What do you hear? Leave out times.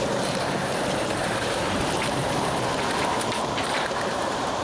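Skateboard wheels rolling on concrete pavement with wind on the microphone, broken by a few sharp knocks of the board.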